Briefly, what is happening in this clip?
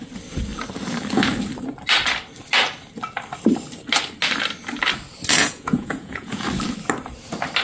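Pumpkin carving: irregular clicks, taps and light knocks as a small carving saw and hands work a pumpkin, with tools and scraps on metal baking trays.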